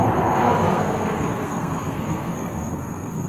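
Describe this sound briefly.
Crickets trilling in a steady, high, finely pulsing tone.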